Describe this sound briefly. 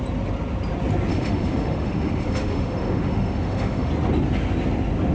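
Heavy diesel truck hauling a long train of coal trailers onto a ferry, a steady low rumble with occasional clanks from the trailers.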